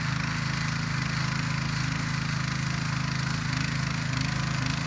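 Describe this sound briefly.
Ruris DAC 7000 ACC2 walk-behind rotary tiller's engine running steadily under load as its tines churn dry garden soil.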